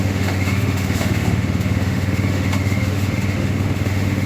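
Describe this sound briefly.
Engine of a homemade off-road 'mule' converted from an antique car, running at a steady, even pitch while the vehicle drives across a field, with scattered clicks and rattles.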